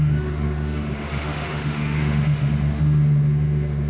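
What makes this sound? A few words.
jet ski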